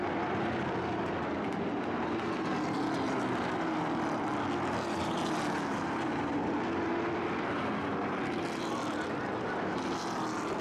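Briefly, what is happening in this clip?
Several race trucks' engines running together at low, steady revs as the trucks circle the oval slowly. The result is a continuous drone whose pitch slowly wavers up and down.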